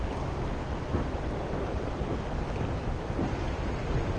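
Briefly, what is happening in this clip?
Steady rush of a shallow river running over rocks, with a low rumble of wind buffeting the microphone.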